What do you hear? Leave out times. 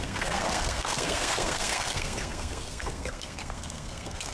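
Shallow creek water splashing and sloshing.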